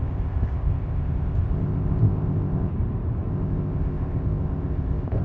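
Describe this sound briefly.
Road noise inside a moving car's cabin: a steady low rumble of tyres and engine while driving.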